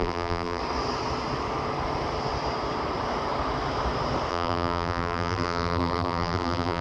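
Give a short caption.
An Emirates jet airliner's engines running at a distance.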